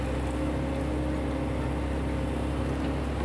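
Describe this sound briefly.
SANY hydraulic crawler excavator's diesel engine running steadily as it digs soil with its bucket.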